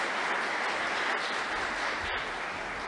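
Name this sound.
applause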